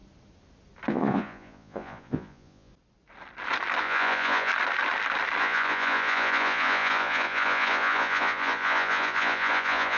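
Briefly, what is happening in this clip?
A few knocks as the plastic coolant overflow reservoir is handled.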